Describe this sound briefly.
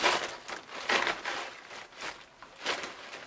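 Paper sheets and a clear plastic sleeve rustling and crinkling as they are leafed through by hand, in irregular bursts.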